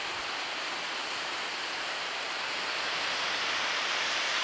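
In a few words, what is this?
waves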